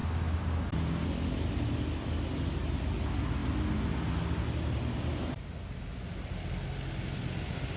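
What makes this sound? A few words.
road traffic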